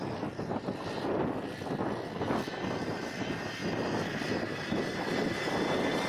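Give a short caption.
Wind buffeting the microphone over the steady whine of a motor-assisted three-wheel bicycle, growing a little louder as it rides closer.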